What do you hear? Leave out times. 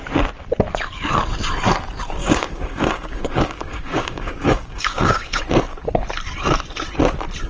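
A person chewing crushed ice, a close, continuous run of sharp crunches and cracks.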